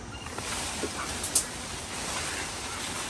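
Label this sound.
waterfowl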